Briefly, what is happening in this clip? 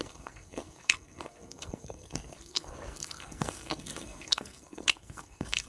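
Close-miked eating: a person biting and chewing mouthfuls of rice and brinjal curry eaten by hand, with many small clicks and crunches, and fingers mixing rice on a steel plate.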